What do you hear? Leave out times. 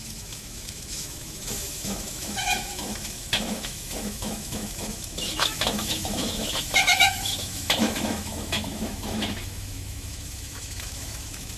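Fried rice sizzling in a hot wok while a steel ladle stirs and scrapes it. The ladle knocks against the wok in a run of clinks.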